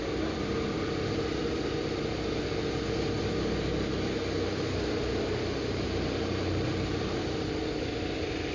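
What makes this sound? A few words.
motorcycle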